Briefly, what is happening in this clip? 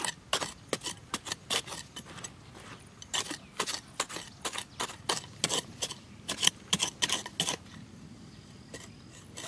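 Large metal knife digging into hard, dry earth: a rapid run of scrapes, chips and clicks as the blade gouges the soil.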